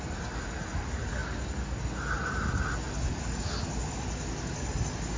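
Steady low rumble of engines and road traffic, with a short faint tone a little over two seconds in.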